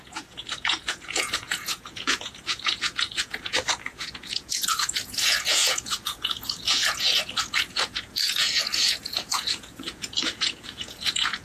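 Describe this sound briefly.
Close-miked chewing of noodle soup and meatballs: a steady run of wet mouth clicks, smacks and bites, uneven in rhythm.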